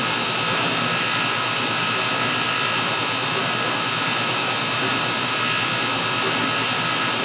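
Steady faint hiss with a constant electrical hum and buzz, unchanging throughout, with no distinct events.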